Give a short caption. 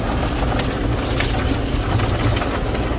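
Belanger conveyor car wash tunnel heard from inside the car: a steady low rumble of machinery and spraying water against the car, with a few short knocks along the way.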